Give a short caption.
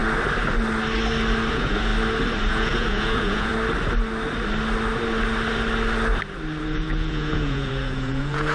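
Sea-Doo HX jet ski's two-stroke engine running at full throttle, over the hiss of spray and wind.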